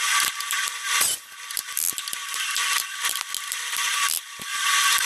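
Compressed air hissing from a hand-held air tool with a brass nozzle worked along a car's steel sill, with many sharp, irregular clicks. The hiss stops briefly twice.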